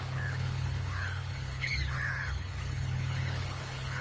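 Crows cawing: several short harsh calls, the loudest about two seconds in, over a steady low hum.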